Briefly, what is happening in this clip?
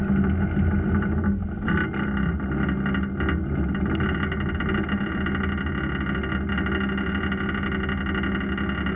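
Fishing boat's engine running with a steady drone.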